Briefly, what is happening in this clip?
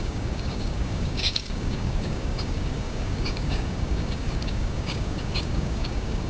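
Hedgehog eating from a food dish: irregular crisp crunching and clicking chews, coming in quick clusters with gaps between them.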